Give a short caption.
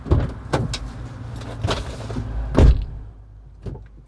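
Car door being opened and shut as a passenger gets in: a handful of clicks and knocks.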